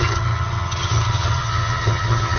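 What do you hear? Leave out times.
Saker mini cordless polisher running steadily at speed 6 with a sanding pad.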